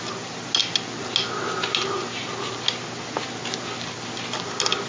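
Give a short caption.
Small steel parts of a Singer 15-91 bobbin winder clicking and tapping against each other and the machine as they are fitted by hand.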